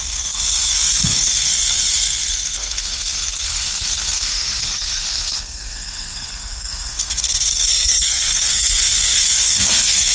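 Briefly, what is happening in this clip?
A snake hissing: long steady hisses.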